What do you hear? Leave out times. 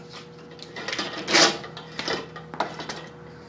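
Power cord being pulled through the upright pipe of a quilting-table light stand, rattling and scraping against the pipe in small irregular clicks.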